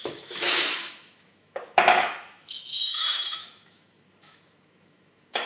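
Dry pasta poured into a glass measuring jug, the pieces rattling against the glass in a couple of pours. There is a sharp knock about two seconds in.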